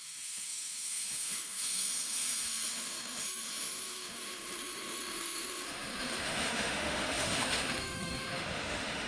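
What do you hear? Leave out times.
Freight wagons (tank cars and open gondolas) rolling past close by, with the noise of wheels on rails.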